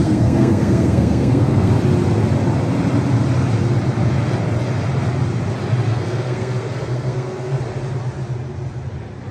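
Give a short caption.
A field of dirt-track race cars running laps, engines loud and swelling as the pack passes.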